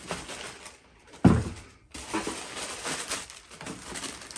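Paper wrapping in a sneaker box rustling and crinkling as it is handled and the shoes are lifted out. One loud thump about one and a half seconds in.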